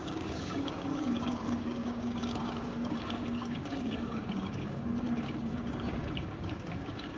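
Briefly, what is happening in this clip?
Steady rush and trickle of water from a marine reef aquarium's circulation.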